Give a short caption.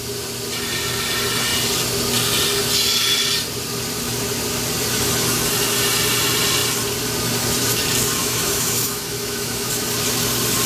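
Power grinder running with a steady motor hum, grinding into the fiberglass-backed wood of a take-down longbow's limb sleeve.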